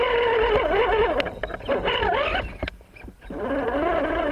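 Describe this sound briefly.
RC rock crawler's motor and gearbox whining as it climbs a boulder, the pitch wavering with the throttle.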